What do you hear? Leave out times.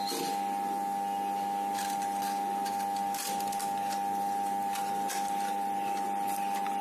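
Soft rustles and scattered light clicks of floral tape and crepe-paper leaves being handled and twisted around a wire stem, over a steady hum.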